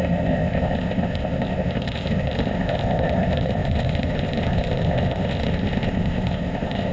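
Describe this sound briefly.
Apollo Jet Star microlight trike's engine and pusher propeller running steadily at low taxiing power.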